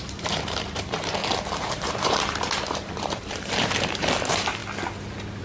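Thin plastic packaging wrap crinkling and rustling in irregular bursts as it is handled and pulled open by hand.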